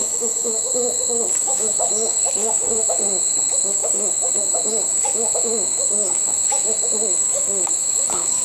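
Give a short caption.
Titi monkeys, taken for dusky titis, giving their loud territorial call.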